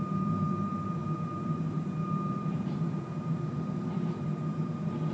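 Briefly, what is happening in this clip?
Comeng electric suburban train heard from inside the carriage: a steady low rumble under a constant high whine.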